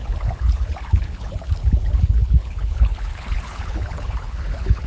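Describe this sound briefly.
Gusty wind buffeting the microphone in uneven low rumbles, over the faint wash of small wind-driven waves lapping at a lake shore.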